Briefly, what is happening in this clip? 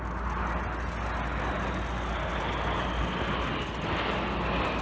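Jet noise from a formation of BAE Hawk T1 jets flying past overhead: a steady rushing sound that grows slightly louder.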